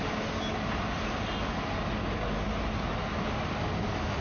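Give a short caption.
Diesel engines of a Mitrador (Shantui) crawler excavator and dump trucks running steadily at work, with a constant low hum under the machinery noise.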